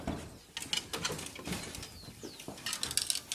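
Lengths of dry peeled bamboo knocking and clattering against one another and the steel roof frame as they are handled into place, in scattered sharp clicks that thicken into a rattle near the end. A bird chirps briefly about halfway through.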